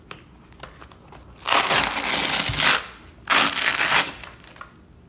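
Hook-and-loop (Velcro) strips on a plate carrier and radio pouch ripped apart twice, a longer rip about two seconds in and a shorter one a second and a half later, after a few light handling clicks.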